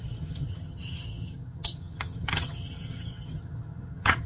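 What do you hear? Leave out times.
Small pet nail clippers snipping a puppy's nails: a few sharp clicks.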